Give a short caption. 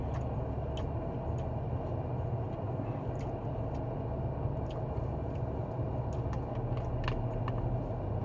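Steady hum of a parked car idling, heard from inside the cabin. Small clicks of a plastic spoon against a paper tray and chewing run over it as corn is eaten.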